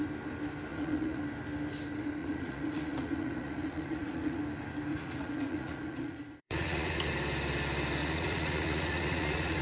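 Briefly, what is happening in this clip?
Homemade plastic-moulding machine with a gas-fired heating head running: a steady mechanical drone with hiss.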